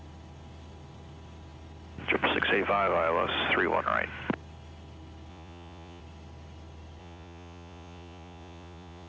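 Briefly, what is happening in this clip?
Steady drone of a Van's RV-8's piston engine and propeller in the cockpit, cruising evenly on a low approach.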